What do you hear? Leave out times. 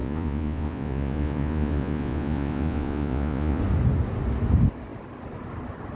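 City street traffic: cars driving through an intersection.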